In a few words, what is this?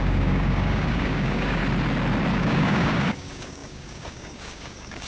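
jet aircraft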